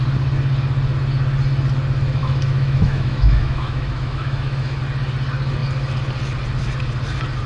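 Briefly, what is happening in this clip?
Cat purring: a steady low rumble.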